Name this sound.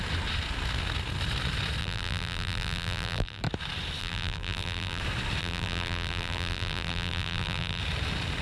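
wind noise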